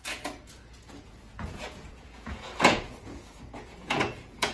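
Plastic front cover of a Fujitsu ductless mini-split indoor unit being fitted onto the unit: a series of sharp plastic clicks and knocks as it seats and snaps into place, the loudest about three seconds in.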